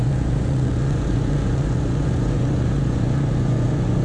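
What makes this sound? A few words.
ATV engine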